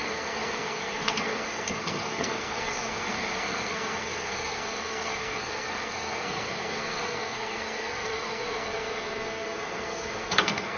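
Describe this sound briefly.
CNC machine running: a steady machine hum with a few clusters of sharp clicks and knocks, and faint rising and falling whines as the motors change speed.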